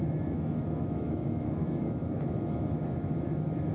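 Airbus A320's IAE V2500 turbofan engines heard from inside the cabin over the wing during the climb after takeoff: a steady rushing noise with a constant low hum and a few fainter steady tones above it.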